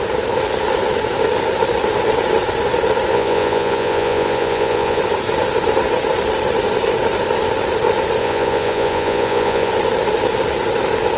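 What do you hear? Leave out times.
Water spraying steadily onto wet wood mulch, with a constant machine-like drone under the hiss that never changes.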